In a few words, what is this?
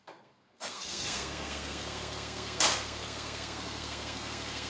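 snow blower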